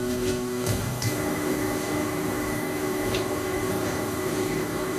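Stepper motors of a home-built 3D printer whining as the machine auto-homes its axes. After a brief hum and two clicks about a second in, a steady multi-pitched motor whine sets in and holds.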